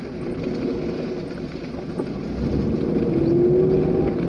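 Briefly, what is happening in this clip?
Car driving along an unpaved dirt road, heard from inside the cabin.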